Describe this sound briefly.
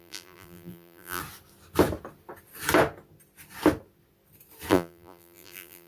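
Cleaver chopping butternut squash on a plastic cutting board: about a dozen sharp knocks, irregularly spaced.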